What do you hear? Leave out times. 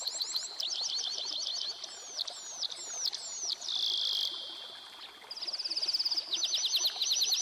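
A small songbird singing long phrases of very fast, high, rapidly repeated trilling notes.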